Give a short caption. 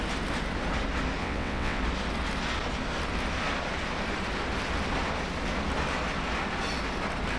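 Train running through on the rails with steady wheel-on-rail noise.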